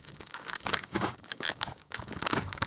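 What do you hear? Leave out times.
Packaging of a fidget spinner being handled and opened by hand: irregular crinkling and tearing with scattered crackles.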